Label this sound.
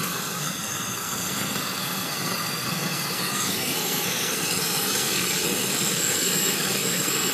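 brazing torch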